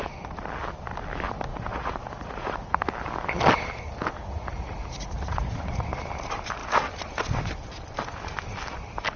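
Footsteps crunching on a thin crust of snow, with irregular sharp clicks, the loudest about three and a half and six and a half seconds in.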